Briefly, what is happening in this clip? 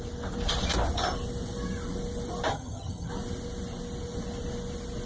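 A few sharp knocks and bumps in a wooden sink cabinet with a cat moving about inside.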